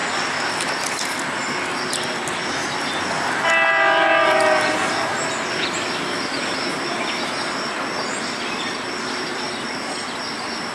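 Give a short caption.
Distant BNSF freight locomotive's air horn sounding a chord of several notes.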